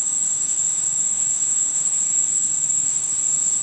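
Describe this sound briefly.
Insects droning in a steady, high-pitched continuous tone.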